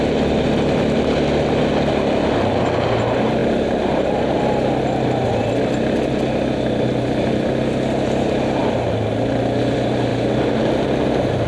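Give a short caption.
Kymco MXU 500 quad bike's single-cylinder engine running under way.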